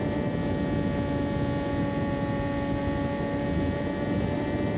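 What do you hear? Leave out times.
Motor and propeller of a Zagi RC flying wing, heard from a camera mounted on the wing: a steady droning note over rushing wind noise.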